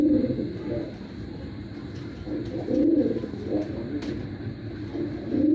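Domestic pigeons cooing: three low coos, about two and a half seconds apart.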